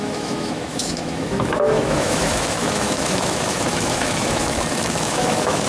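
The lid of an electric grill pan knocks as it is lifted just before two seconds in, then ramen broth boils with a steady bubbling hiss.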